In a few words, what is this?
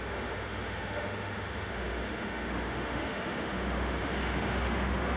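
diesel engine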